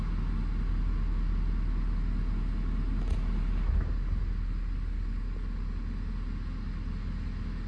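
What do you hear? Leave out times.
Ford F-350 Super Duty pickup's engine idling steadily.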